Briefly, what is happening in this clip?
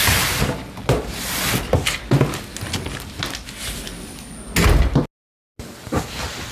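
Irregular knocks, thuds and scuffs as a large cardboard shipping box is carried through a doorway and set down on the floor.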